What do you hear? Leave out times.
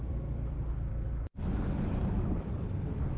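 Motorcycle riding along with traffic around it: a steady mix of engine, road noise and other vehicles.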